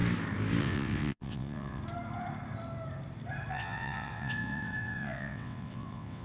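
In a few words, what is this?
rooster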